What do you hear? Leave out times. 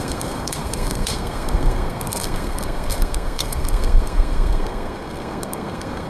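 Wood campfire crackling, with irregular sharp pops as split logs are laid on the burning fire.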